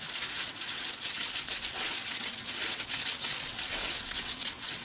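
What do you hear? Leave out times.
Thin plastic gift wrapping crinkling and rustling as hands work at it to open a parcel.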